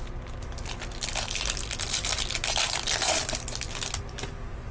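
Foil wrapper of a baseball card pack crinkling and being torn open, a rustle that builds from about a second in, is loudest a little after three seconds, then dies away.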